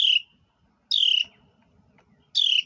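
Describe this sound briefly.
Carolina wren calls at the nest.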